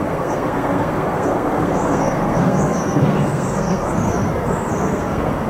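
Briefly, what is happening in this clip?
Steady low rumble of a passing lake freighter's engines and wake.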